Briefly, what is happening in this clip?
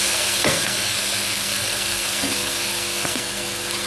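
Chopped vegetables and chicken frying with a steady sizzle in a non-stick wok, with a few soft knocks as a wooden spatula stirs them.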